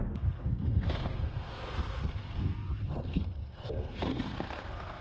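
Radio-controlled monster truck running and jumping on a dirt track, with several sharp thumps as it lands and bounces.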